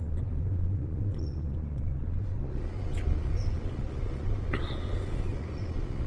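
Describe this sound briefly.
Outdoor background ambience.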